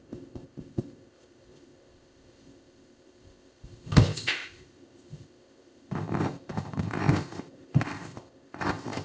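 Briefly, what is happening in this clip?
Tapping on the underside of a freshly baked whole-wheat loaf: light hollow thumps.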